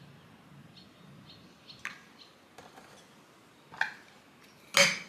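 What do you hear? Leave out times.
Tableware being handled: faint small ticks.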